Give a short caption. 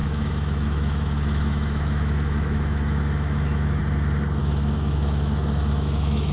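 Small rice harvester's engine running steadily in the paddy, a constant low mechanical hum with no change in speed.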